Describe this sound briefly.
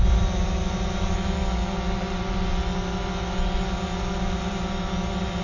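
Visuo mini quadcopter drone's propellers buzzing steadily in flight, a hum of several steady tones with a higher whine wavering above.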